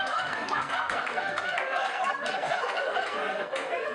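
Theatre audience laughing, many voices overlapping, with scattered clapping.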